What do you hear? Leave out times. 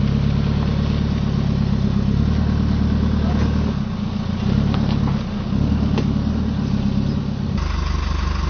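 Holden Colorado ute's diesel engine running under load and changing revs as it drives along a rough bush track.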